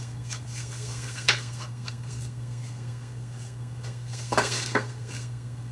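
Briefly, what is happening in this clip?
Fingers handling a small aluminium USB-C hub on a tabletop.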